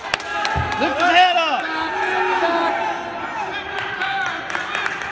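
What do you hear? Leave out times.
Unintelligible shouting from several voices echoing in a gymnasium, with a few sharp knocks from the wrestlers on the mat.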